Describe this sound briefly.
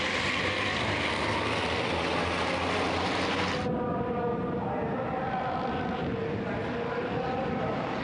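Racing trucks' big turbo-diesel engines running hard around a race circuit, with a steady heavy drone and tyre and wind hiss. The engine note rises and falls as the trucks accelerate and pass.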